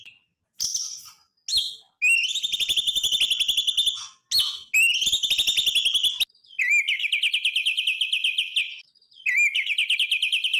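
White-rumped shama (murai batu) singing a string of fast rattling trills, each one to two seconds long, with a few short sharp notes between them. The last two trills are a little lower in pitch.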